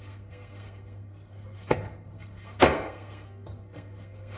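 Two knocks from a glass mixing bowl as cookie dough is kneaded and gathered in it by hand, about a second apart near the middle, the second louder with a short ring. A steady low hum runs underneath.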